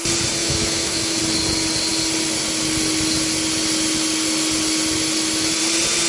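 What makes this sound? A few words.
angle grinder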